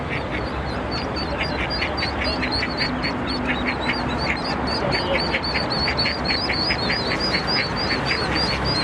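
Ducklings peeping in a fast, continuous string of high calls, about four a second, over steady road traffic noise.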